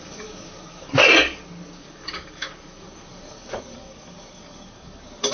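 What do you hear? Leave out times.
Stainless-steel kitchenware knocking and clanking.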